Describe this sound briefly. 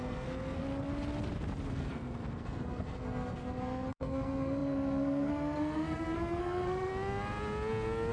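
Formula 2 racing sidecar outfit's engine heard onboard at racing speed, its pitch climbing as it accelerates and falling as it slows for corners.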